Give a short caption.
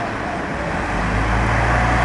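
Diesel double-decker bus engines running as the buses drive past and pull away through traffic.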